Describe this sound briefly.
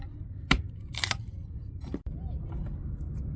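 A small hatchet splitting sticks of firewood by hand: sharp chops and cracks of the wood giving way, at irregular intervals, some in quick pairs.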